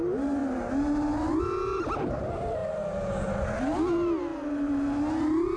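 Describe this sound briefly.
FPV quadcopter's four 2400kv brushless motors on 4S with HQ 5043 props, whining in pitch as the throttle is punched and dropped, rising and falling several times. Wind rumbles on the onboard camera's microphone underneath.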